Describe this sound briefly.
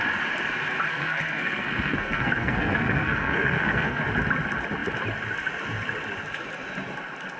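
Underwater ambience heard through a diving camera: a steady hiss.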